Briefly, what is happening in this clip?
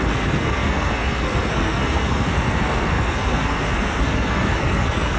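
Steady road noise inside a moving car at highway speed: tyres on the road and wind against the body, over a deep, even rumble.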